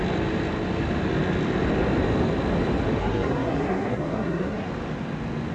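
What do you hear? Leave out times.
Outboard motor of an inflatable boat running steadily under an even wash of wind and water noise.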